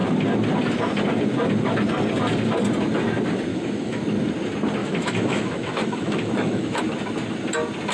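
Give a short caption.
Steam train running.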